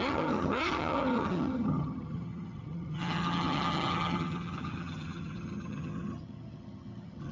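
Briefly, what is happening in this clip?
Ferrari F12 N-Largo's 6.3-litre V12 being revved and driven slowly.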